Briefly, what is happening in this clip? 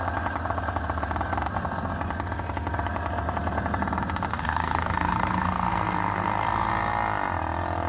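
Two-stroke motorized-bicycle engine running while under way.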